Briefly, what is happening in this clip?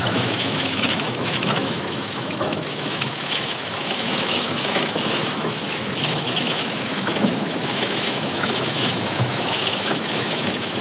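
Dense, steady crackling made from a recording of thawing pond ice sheets cracking and breaking over a rock, processed by computer into a continuous texture of fine clicks.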